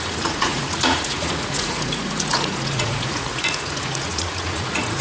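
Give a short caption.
Pieces of coriander-and-moong-dal vadi deep-frying in hot oil in a steel kadhai, a steady bubbling sizzle.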